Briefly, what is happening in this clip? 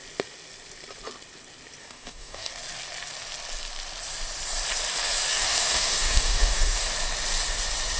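Wood campfire crackling under a lidded metal pot.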